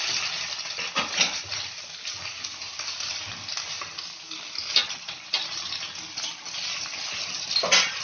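Julienned potatoes frying in oil in a kadai, a steady sizzle, while a silicone spatula stirs them, scraping and knocking against the pan several times, most clearly near the end. The potatoes are already well fried.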